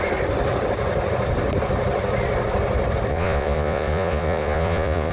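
Small diesel shunting locomotive running with a steady low engine rumble as it moves slowly along the track, with one sharp click about one and a half seconds in.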